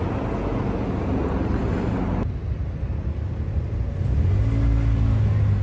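City street traffic: a steady low rumble of passing cars that drops suddenly about two and a half seconds in. About four and a half seconds in, a vehicle engine hum swells louder, then fades.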